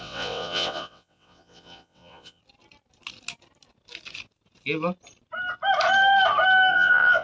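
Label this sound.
rooster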